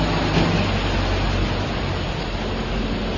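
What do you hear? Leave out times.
Heavy rain and rushing floodwater: a steady noise of falling and flowing water.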